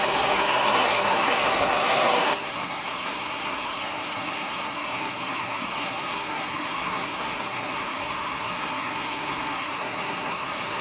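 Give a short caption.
Large commercial Power Flame oil burner running after start-up, on the first run since its burner motor was replaced.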